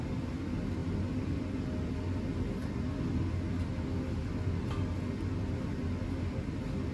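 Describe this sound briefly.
Steady low rumble of kitchen machinery.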